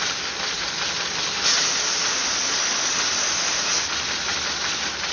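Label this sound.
pneumatic engine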